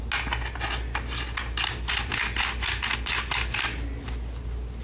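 Brass M22 fitting being screwed by hand onto the brass inlet of a pressure washer gun: a quick run of light clicks and scrapes, several a second, that stops about four seconds in.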